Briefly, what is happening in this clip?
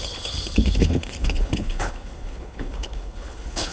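A man asleep in bed snoring.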